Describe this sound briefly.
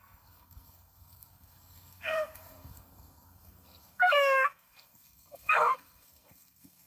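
Beagle rabbit hounds giving tongue.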